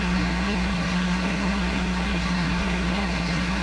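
Steady electrical mains hum in the recording: a low, unchanging drone with a thin buzz of overtones above it, and a faint click right at the start.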